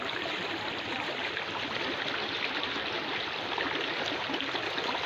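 Floodwater pouring out through an opening at the base of a brick bridge pier and splashing into the channel, a steady rush of running water.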